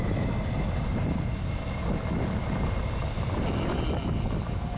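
Wind buffeting the microphone: a loud, steady low rumble with an uneven flutter, with faint voices in the background near the end.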